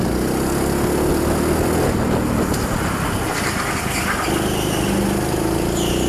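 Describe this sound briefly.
Junior go-kart engine running hard on a lap, heard from on board, its revs repeatedly rising and falling as it accelerates and slows for corners.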